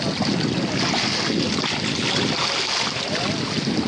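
Sea water lapping and sloshing against concrete breakwater blocks, with wind on the microphone. A single sharp click about two seconds in.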